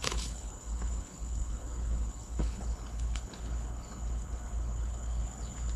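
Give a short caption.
A few footsteps on gravel track ballast, sharp separate crunches, over a steady high-pitched insect buzz and a low steady rumble.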